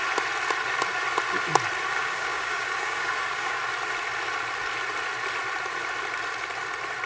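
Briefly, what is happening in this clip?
Banquet-hall audience applauding: a steady patter of many hands.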